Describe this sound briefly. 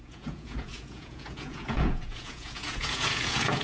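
Kitchen handling sounds as a freezer is opened and a frozen chicken breast is taken out: several knocks and thumps.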